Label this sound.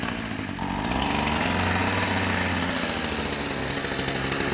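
brush cutter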